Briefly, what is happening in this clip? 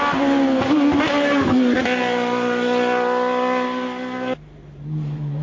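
Race car engines at full throttle on a hill climb, revving up and dropping in pitch at each gear change.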